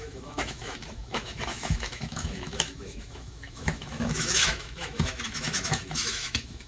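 Kittens' claws scrabbling on a cardboard box and paper mailers: faint scratching and scattered clicks, with a longer rustle about four seconds in.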